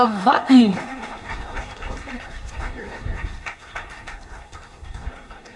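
A few short, loud yelping voice calls that slide down in pitch in the first second, then quieter murmur of voices with scattered small clicks.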